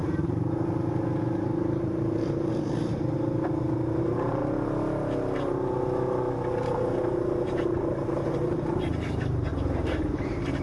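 Side-by-side UTV's 1000 cc twin-cylinder engine running on a dirt trail, heard from on board, its pitch rising and falling around the middle as the throttle changes. Scattered clicks and knocks from about two-thirds in, one sharp click near the end.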